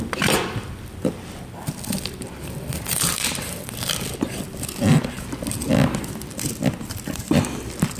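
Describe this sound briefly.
A thread sawn back and forth under a glued MacBook Pro battery cell, cutting through the adhesive as the cell comes loose: irregular scratchy tearing with small clicks.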